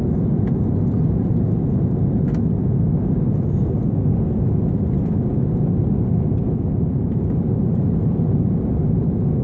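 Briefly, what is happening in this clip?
Steady cabin noise of a jet airliner at cruise altitude, the even rush of airflow and engines heard from inside the cabin.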